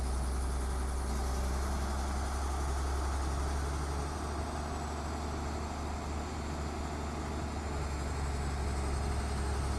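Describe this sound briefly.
A Kobelco hydraulic excavator's diesel engine running steadily at close range.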